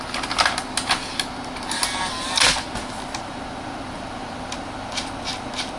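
Toshiba XM-3401B SCSI CD-ROM drive loading a disc: a few light clicks as the disc is set in the tray, a short motor whine as the tray draws in, and one loud clunk as it shuts and clamps the disc about two and a half seconds in. Faint ticking follows near the end as the disc spins up.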